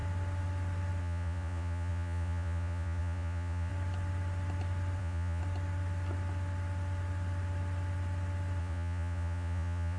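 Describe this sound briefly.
Steady low electrical hum with a few fainter steady tones above it and light hiss, unchanging throughout.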